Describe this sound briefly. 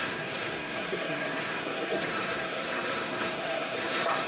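CNC router spindle milling a metal plate.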